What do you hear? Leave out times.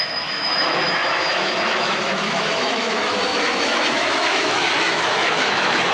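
Cessna Citation CJ4 business jet's twin Williams FJ44-4A turbofans at takeoff power as it lifts off and climbs out.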